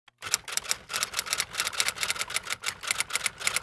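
Typewriter keys clattering in a fast, steady run of sharp clicks, about eight a second, starting about half a second in.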